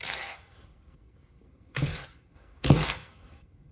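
Pennies struck by hand off the edge of a wooden shove ha'penny board, three times about a second apart. Each is a sharp hit with a short tail as the coin slides across the board.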